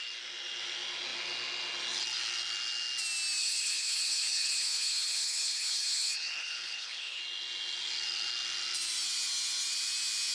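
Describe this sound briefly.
Electric angle grinder running continuously against the steel edge of a tree-shear blade, grinding it back into shape. It gives a steady high whine over a grinding hiss, and its pitch sags briefly several times as the disc is pressed harder into the metal.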